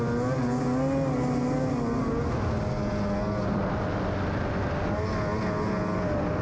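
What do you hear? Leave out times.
Snowmobile engine held at high revs while skipping across open water, steady apart from a few brief rises and dips in pitch with the throttle, over a steady hiss.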